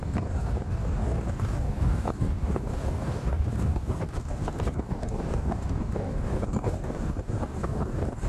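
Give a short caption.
Wind buffeting the microphone of a phone on a moving motorcycle, a loud steady rumble with the bike's running and road noise underneath.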